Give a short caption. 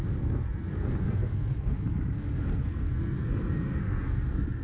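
Road traffic heard from a moving bicycle: engines of passing cars, jeepneys and motorcycles over a steady low rumble of wind on the microphone and tyres on the road.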